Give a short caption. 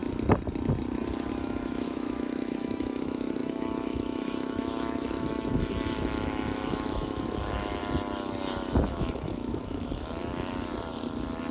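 Gasoline engine of a large radio-controlled model airplane in flight.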